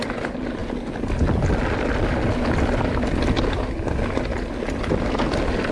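Mountain bike riding fast down a dirt trail: tyres rumbling over the dirt, the bike rattling with scattered small knocks, and wind buffeting the microphone.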